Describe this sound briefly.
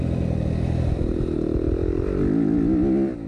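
Yamaha motocross bike's engine revving up and dropping back again and again as it is ridden around a dirt track.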